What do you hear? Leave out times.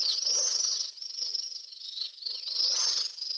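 Small birds chirping in short, broken bursts.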